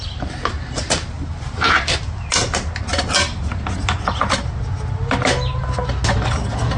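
Handling noise as a cardboard tube and seal are pressed into a leaf blower's plastic intake housing: scattered clicks and taps, a few of them sharper, over a low steady hum.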